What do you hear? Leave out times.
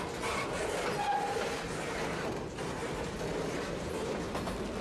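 Freight cars rolling past close by: the steady rumble of steel wheels on the rails, with a run of clicks as the wheels cross rail joints.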